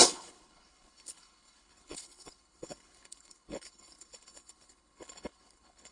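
Nylon plate carrier being handled: a sharp rustle right at the start as the shoulder strap is tugged, then faint scattered rustles and small clicks of fabric and fittings that fade out.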